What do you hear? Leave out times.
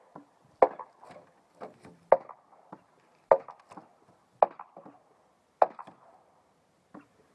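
Weathered wooden fence boards being struck and knocked loose.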